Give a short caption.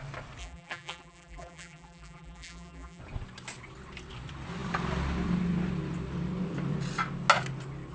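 Scattered clinks, taps and scrapes of a spoon and hands against a ceramic bowl and plates as chopped vegetables are mixed.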